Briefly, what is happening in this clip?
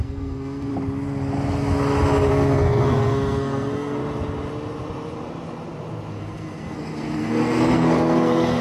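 Snowmobile engine running at speed with wind rush.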